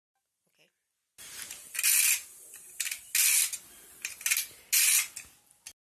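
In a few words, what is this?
spice grinder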